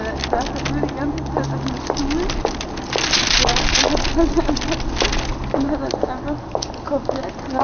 bills on a fence fluttering in the wind, young couple passes by
the city, the country & me: february 2, 2012